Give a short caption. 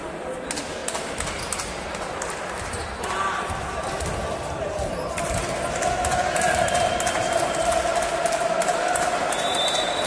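Indoor volleyball rally: sharp thuds of the ball being struck, under shouting from spectators and players that echoes in a large sports hall.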